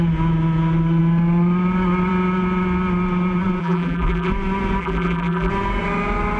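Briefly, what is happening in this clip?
Racing go-kart engine heard from on board, running hard.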